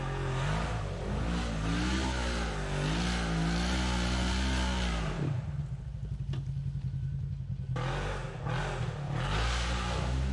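Polaris RZR XP 1000's parallel-twin engine revving hard under throttle as it climbs a steep dirt slope, its pitch rising and falling with the throttle. About halfway through the revs drop off for a couple of seconds, then it throttles up again near the end.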